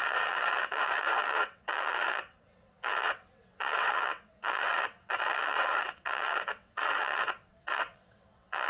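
Alinco CB radio receiving on channel 26 FM: loud radio static hiss that cuts in and out abruptly about ten times, with short silent gaps between the bursts, as the squelch opens and closes on incoming signals.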